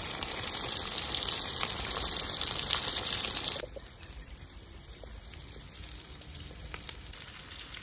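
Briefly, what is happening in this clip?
Breaded meat cutlets deep-frying in hot oil in a wide pan, sizzling steadily.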